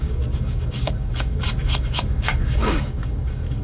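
Wooden-handled foam ink blending tool tapped and swiped along the edges of folded scrapbook paper, inking them with distress ink: a series of light taps and scuffs with some paper rustling.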